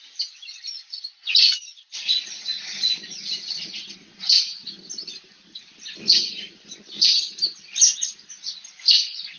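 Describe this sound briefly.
Songbirds calling.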